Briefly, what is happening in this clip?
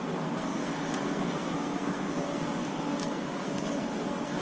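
Steady rushing of flowing river water with wind on the microphone, under a low steady hum.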